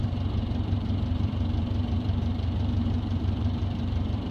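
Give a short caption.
Heavy diesel engine idling steadily.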